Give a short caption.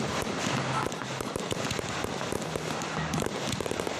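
Aerial fireworks bursting in a dense barrage.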